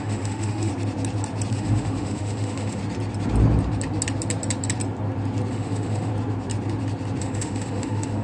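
Quick scratchy strokes of colouring on paper as a square on a worksheet is filled in red, over a steady low hum, with a soft thump about three seconds in.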